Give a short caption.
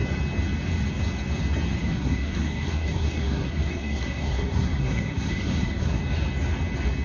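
Freight train of loaded gravel hopper cars rolling past a grade crossing: a steady low rumble with wheel clatter, along with steady high ringing tones.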